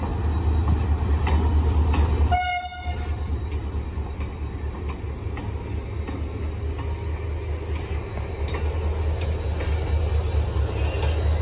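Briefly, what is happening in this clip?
Diesel locomotive running with a loud, steady low rumble as it hauls a short rake of passenger coaches through the station.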